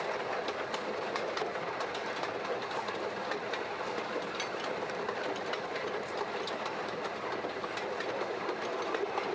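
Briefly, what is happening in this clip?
1883 Hunslet narrow-gauge steam locomotive running along the line, heard from the tender just behind the footplate. A steady loud running noise is dotted with frequent small clicks and knocks from the wheels and track.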